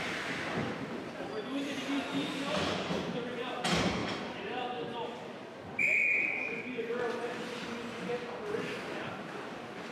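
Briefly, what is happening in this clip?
Ice hockey game heard from the stands of an echoing arena: spectators' voices and shouts over steady hall noise.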